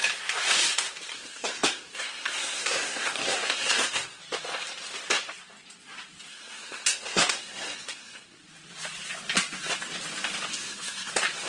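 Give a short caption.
A folding camp cot being handled and set up: bursts of fabric rustling with scattered clicks and knocks from the frame.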